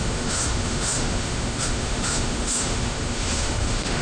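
Pen strokes scratching on paper: about six quick shading strokes, each a short hiss, spaced roughly half a second apart.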